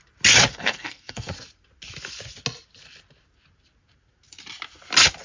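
Sheet of tea-dyed paper being torn by hand along a ruler's edge. There are two loud rips, about half a second in and near the end, with smaller crackles and rustles of paper between them.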